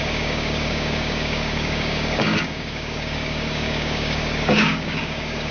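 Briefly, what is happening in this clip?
Kubota BX24 compact tractor's diesel engine idling steadily, with several sharp wooden knocks and clatters as sawmill slabs are pulled off a trailer.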